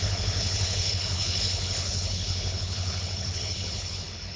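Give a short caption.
Locomotive running along a curved track, its engine a steady low rumble under a thin, high wheel squeal from the curve. Both fade steadily as it draws away.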